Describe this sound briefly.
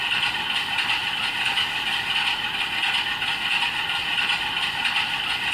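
Model diesel locomotive sound decoder playing an idling diesel engine through a small loudspeaker, thin and without any low end, with steady ticking.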